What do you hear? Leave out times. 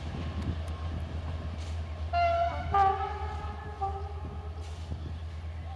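A locomotive-hauled passenger train passing close by.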